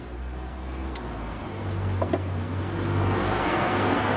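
A low engine-like hum growing steadily louder, with a couple of faint clicks in the first half, cutting off suddenly near the end.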